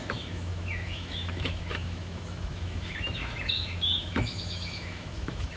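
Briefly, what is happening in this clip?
Outdoor ambience of songbirds chirping and calling throughout, over a steady low hum, with a few sharp knocks at irregular moments.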